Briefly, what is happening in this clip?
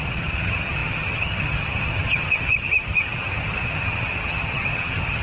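Osprey calling.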